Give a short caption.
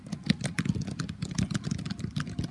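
Several footballs being juggled at once: many irregular, overlapping thuds of balls on feet, knees and thighs, over a low steady rumble.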